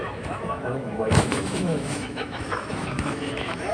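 People's voices from a home-video clip, with one sharp thump about one and a half seconds in.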